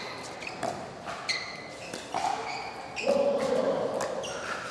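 Pickleball rally: paddles striking the plastic ball in a string of sharp pops, with short shoe squeaks on the court. Crowd voices swell about three seconds in.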